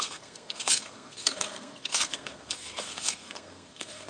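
Stack of Memories and More paper cards being flipped through by hand: a handful of short, irregular rustles and flicks of card against card.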